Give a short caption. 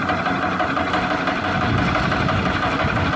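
Kubota single-cylinder diesel engine of a two-wheel walking tractor running steadily, with an even chugging beat.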